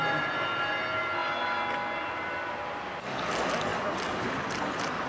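A chord of several steady tones held for almost four seconds, then an abrupt change to street noise with scattered light taps.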